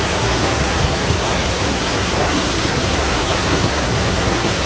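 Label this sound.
waterfall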